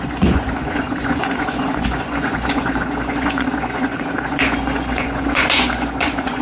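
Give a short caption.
Chicken simmering in liquid in a pan, a steady bubbling.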